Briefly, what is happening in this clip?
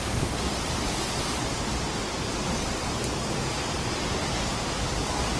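Heavy wind-driven rain and strong wind of a storm, a steady, even rush of noise.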